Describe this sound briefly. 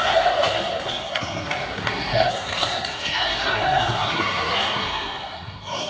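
Basketball game play in a gym: the ball bouncing on the hardwood floor amid players' voices calling out, echoing in the large hall.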